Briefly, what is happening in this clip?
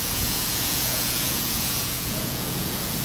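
Steady hiss of a self-service car wash bay's spray equipment.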